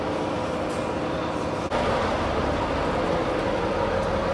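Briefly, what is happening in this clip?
Heavy truck engines idling, a steady drone with a steady hum.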